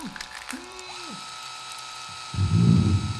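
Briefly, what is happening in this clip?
A small electric power-tool motor revs up and down in three short pulls, like trigger squeezes.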